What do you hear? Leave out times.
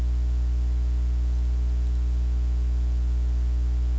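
Steady electrical mains hum: one low tone with a stack of evenly spaced overtones, starting abruptly a moment in and holding level.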